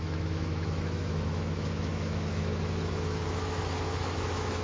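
Farm tractor engine running at a steady speed, driving a PTO-driven forage blower for unloading a wagon of chopped oatlage.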